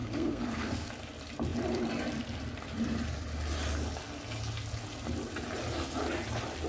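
Wooden spatula stirring thick, ghee-laden watermelon halwa in a nonstick pan, with a soft sizzle and the paste scraping and slapping against the pan, and one light knock of the spatula against the pan just under one and a half seconds in. The halwa has thickened to the stage where it comes away from the sides of the pan.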